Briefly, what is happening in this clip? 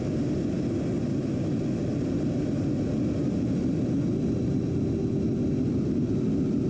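Wind rush and electric ducted fan noise from a Freewing A-10 RC jet with 90 mm fans in fast, low flight, picked up by a camera inside its cockpit.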